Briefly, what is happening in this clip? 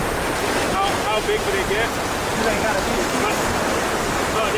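Ocean surf washing over shoreline rocks, a steady rush of water.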